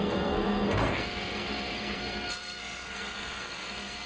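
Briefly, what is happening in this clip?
Steady drone of a running shop machine, broken by a few light knocks of wooden strips being handled.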